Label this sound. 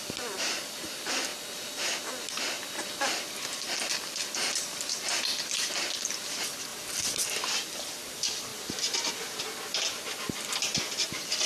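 puppy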